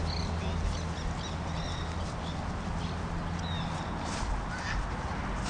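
Birds chirping and calling, short high calls scattered throughout, over a steady low hum that fades out a little past halfway. Two brief clicks come near the end.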